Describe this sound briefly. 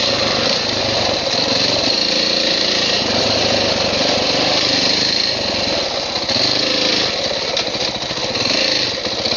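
KTM XC-W off-road motorcycle engine running under load, its pitch rising and falling again and again as the rider works the throttle along a tight trail, heard from an onboard camera with wind and trail rattle over the microphone.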